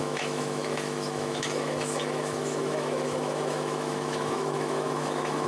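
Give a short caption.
Hands working on a motorcycle carburettor and its fuel line.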